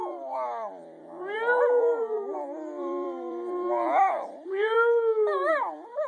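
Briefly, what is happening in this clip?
Small shaggy terrier-type dog howling, a long run of drawn-out howls.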